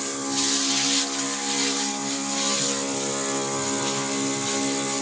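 Motorized crop spray machine running at a steady, even pitch while spraying a mango tree, with a high hiss over the drone.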